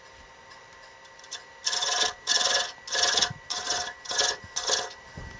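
Hand thread chaser scraping against spinning maple on a wood lathe in six short rasping strokes, a little under two a second, starting about one and a half seconds in, over a faint steady whine from the lathe.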